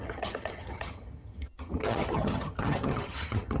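Cardboard box being opened by hand: scattered rustles, scrapes and knocks of cardboard and packaging, busier and louder from about halfway.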